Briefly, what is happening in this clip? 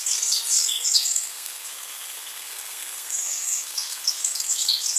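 Nature ambience: birds chirping and trilling over a steady hiss.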